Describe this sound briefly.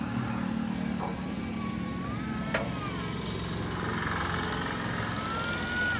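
A motor engine running steadily.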